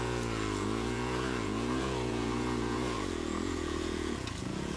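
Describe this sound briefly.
Dirt bike engine running at a steady pitch.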